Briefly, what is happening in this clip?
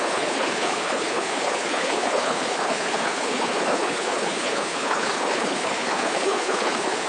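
Swift river rapids rushing over rocks, a steady, unbroken roar of white water.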